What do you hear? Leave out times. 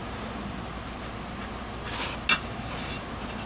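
Soldering iron being handled in and out of its metal holder stand.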